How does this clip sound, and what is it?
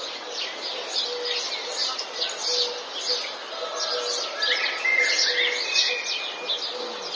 birds in my garden and neighbourhood
spring, birds, bird, nature, birdsong, field-recording